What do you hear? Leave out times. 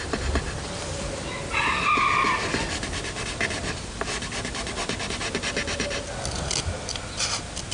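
Pencil lead scratching on squared paper as a lure outline is drawn.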